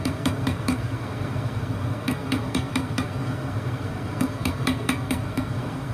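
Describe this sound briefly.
Small hammer tapping lightly and rapidly on a sliced metal tube link against a steel anvil, in short runs of taps with brief pauses between, working around the edge to fold the flared sides over.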